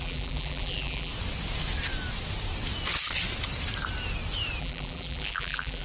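Crickets chirping in a fast, even, high-pitched pulse that gives way to a steady high trill about three seconds in. Short falling chirps come about once a second over it. A brief crackle comes about three seconds in and another near the end.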